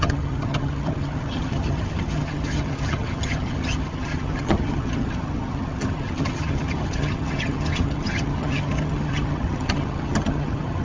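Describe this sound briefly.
Scattered small clicks and ticks of hand work on the gear-lever wiring and trim in a van's centre console, over a steady low rumble.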